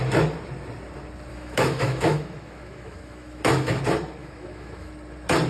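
Skid-steer-mounted Danuser Hammer post driver pounding a wooden fence post into the ground: a sharp strike about every two seconds, each followed by a lighter second knock, four times, with the loader's engine running steadily underneath.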